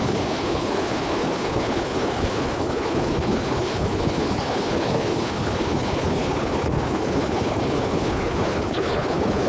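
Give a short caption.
Wind buffeting the phone's microphone over a steady rush of river water.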